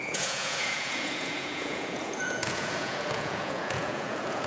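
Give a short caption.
Basketball game in a gym: a ball bouncing on the court, short high squeaks of sneakers, and a steady hubbub echoing in the large hall.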